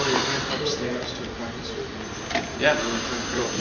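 Voices talking in the room while a cordless drill runs at a guitar's tuning post, winding on a string.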